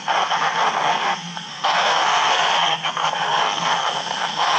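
FM static hissing from a handheld ham radio's speaker: open-squelch noise on the International Space Station's 2-metre downlink between transmissions. The hiss jumps louder about two seconds in and again near the end.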